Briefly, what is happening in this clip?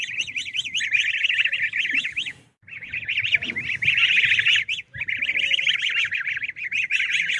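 Ducklings peeping.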